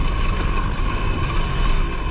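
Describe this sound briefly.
Kawasaki motocross bike's engine heard from on board, repeatedly rising in pitch as it is revved hard through the gears and dropping away when the throttle is shut, over and over.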